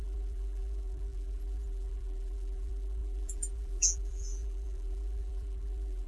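Steady low electrical hum with a faint steady tone above it, and a couple of faint clicks a little past the middle.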